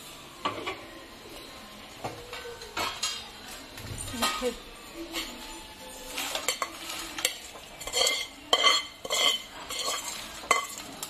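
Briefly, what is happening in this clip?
Steel ladle scraping and clinking against a stainless steel pressure cooker as dry-roasted spices and chillies are scooped and tipped onto a steel plate.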